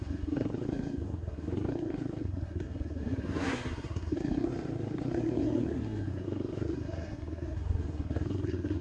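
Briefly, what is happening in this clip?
Yamaha TTR230 trail bike's air-cooled single-cylinder four-stroke engine running under load, its revs rising and falling continuously as the bike is ridden.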